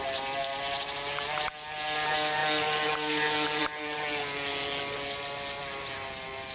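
Ansmann Lugano RC runabout's Kyosho AP-29-type electric motor running at speed: a steady whine with a buzz, from a drive shaft that vibrates badly. The sound jumps abruptly in level and pitch about one and a half and three and a half seconds in.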